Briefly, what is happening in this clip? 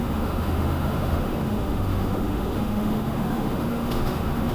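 Irisbus Citelis 12 city bus standing with its engine idling: a steady low drone whose pitch slowly rises and falls at times, with a few short clicks.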